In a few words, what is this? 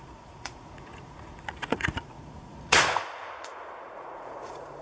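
shotgun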